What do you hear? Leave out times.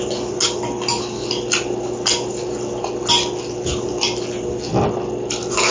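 A metal spoon clinking and scraping against a ceramic bowl in many short, irregular clicks.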